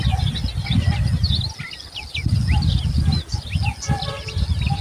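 Birds chirping: many short, high chirps and quick pitch sweeps, some in small clusters, over a low rumbling noise.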